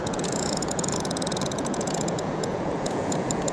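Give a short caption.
Spinning reel being cranked to retrieve the line, its gearing ticking rapidly and evenly.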